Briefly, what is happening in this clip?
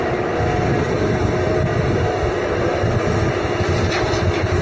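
Hitachi 350 tracked excavator's diesel engine running under load, with a steady whine over its rumble, as it swings a full bucket of sand over the tipper truck.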